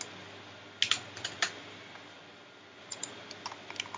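Computer keyboard typing with clicks: a few sharp key or mouse clicks about a second in, then a quicker run of light key taps near the end.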